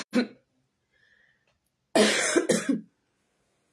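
A woman coughing close to the microphone: two quick coughs at the start, then a longer run of several coughs about two seconds in.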